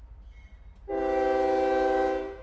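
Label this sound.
train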